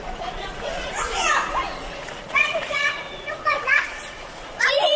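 Young children's high-pitched voices calling out and chattering in several short calls that bend up and down in pitch.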